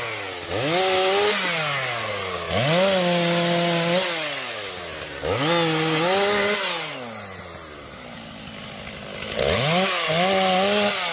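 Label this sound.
chainsaw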